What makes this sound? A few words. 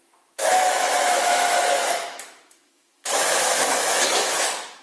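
winch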